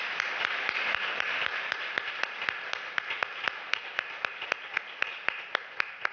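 Audience applauding, with one person's claps close to the microphone standing out sharply at about four a second. The applause slowly dies away near the end.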